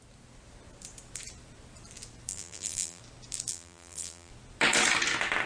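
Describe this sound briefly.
Two plastic dice rattled in a closed hand with soft clicks.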